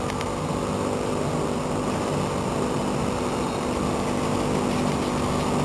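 Mondial Turbine fairground ride running, heard from a rider's seat: a steady rumble with a constant hum through it.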